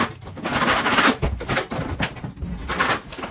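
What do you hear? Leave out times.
Loose plaster and old paint being scraped off a wall by hand, in irregular rasping strokes with scattered knocks and the clatter of chips.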